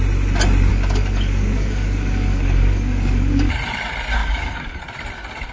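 JCB 3DX backhoe loader's diesel engine running close by, with a sharp knock about half a second in. A little past halfway the sound changes abruptly to quieter, more distant engines running.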